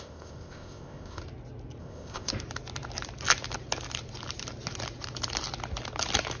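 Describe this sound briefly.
Foil wrapper of a trading-card pack being torn open and crinkled in the hands.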